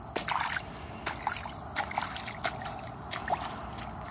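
A small child's rubber boots splashing through a shallow puddle, a step about every 0.7 seconds, the first splash the loudest.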